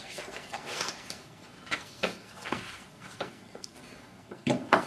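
Small cardboard box being handled and opened by hand, its flap lifted over the kit parts inside: light scrapes and taps of card, with two sharper knocks near the end.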